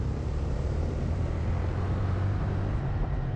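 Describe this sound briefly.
Engine of a VT250 rental kart heard onboard at speed, its pitch climbing and falling again and again as it accelerates out of corners and backs off into them.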